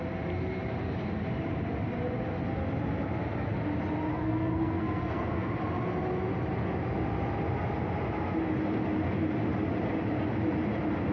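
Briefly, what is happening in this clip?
MTR Tsuen Wan Line M-Train heard from inside the car as it accelerates away from a station.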